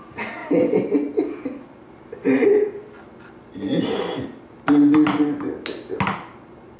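Small plastic toy drum tapped with plastic mallets in irregular clusters of light strikes, with pauses between them. Brief baby vocal sounds come in among the taps.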